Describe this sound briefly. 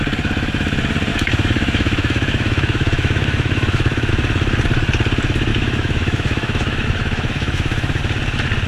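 Enduro dirt bike engine running under way over a rocky trail, with sharp knocks from the bike over stones now and then.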